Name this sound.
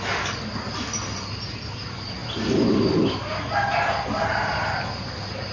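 rooster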